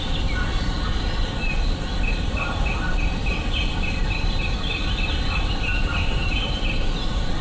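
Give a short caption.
Outdoor forest ambience with a steady low rumble.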